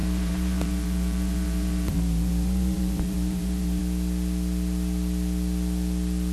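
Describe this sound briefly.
Steady electrical hum with a faint hiss on a silent film's transfer, no other sound.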